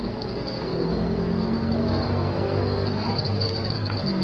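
Insects chirring steadily in a continuous high-pitched, pulsing drone, with a low steady hum underneath.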